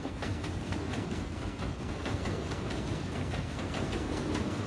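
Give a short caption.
Subway train pulling out.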